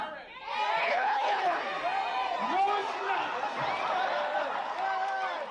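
Comedy club audience: many voices talking and calling out over one another, swelling about half a second in.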